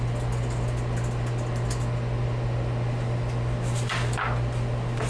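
Steady low hum of a window air conditioner, with faint clicking of laptop keys in the first half. About four seconds in, and again near the end, a few louder sharp rustles.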